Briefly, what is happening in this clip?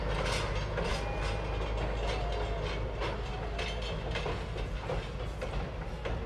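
A 1939 Davenport 25-ton side-rod diesel-mechanical locomotive, repowered with a Caterpillar 3406 diesel, runs steadily as it pulls a short passenger train across a steel bridge.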